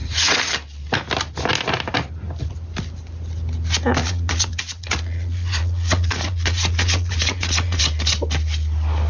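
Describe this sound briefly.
A tarot deck being shuffled and handled: irregular runs of card riffling, slaps and clicks.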